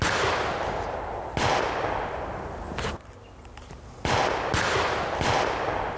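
Benelli Raffaello inertia-driven semi-automatic shotgun firing several shots a second or more apart, each a sharp bang trailing off in a long echo.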